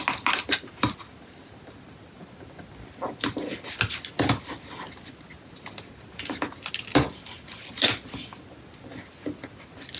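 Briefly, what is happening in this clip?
Paper stickers and planner pages being handled: scattered rustles, crinkles and light taps.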